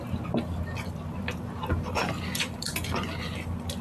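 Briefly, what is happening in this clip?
Close-up eating sounds: wet chewing and mouth clicks, with irregular light clinks of a spoon and skewers against the table.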